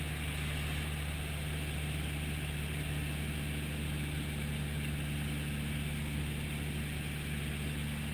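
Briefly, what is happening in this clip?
Piper single-engine light aircraft's piston engine and propeller droning steadily in flight, heard from inside the cabin.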